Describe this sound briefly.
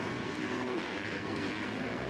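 Several motocross bike engines running hard on the track, their pitch rising and falling as the riders go on and off the throttle.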